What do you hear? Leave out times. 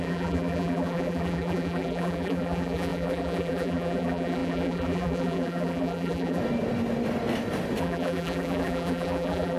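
Empty covered hopper cars of a freight train rolling past, steel wheels on rail with a steady rumble and clicking over the rail joints.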